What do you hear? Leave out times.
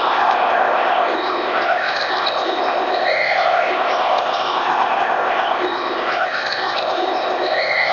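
Basketball game sound on an indoor hardwood court: the ball bouncing and short impacts from play, under continuous voices from the arena.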